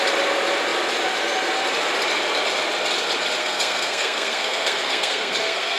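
DE10 diesel-hydraulic locomotive running light on the track: a steady mechanical running noise with occasional clicks and a faint tone slowly rising in pitch, fading gently as it moves away.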